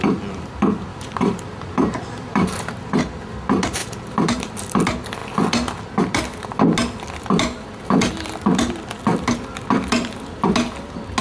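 A metal-bladed hand tool chopping into the wood of a canoe hull being carved by hand, in steady strokes of about two a second.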